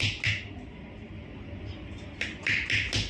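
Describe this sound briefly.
Indian ringneck parakeet giving two quick runs of shrill, clipped calls.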